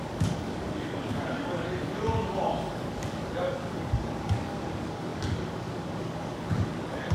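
Soccer ball kicked back and forth on artificial turf: half a dozen dull thuds at uneven intervals, the loudest about half a second in, over faint background talk.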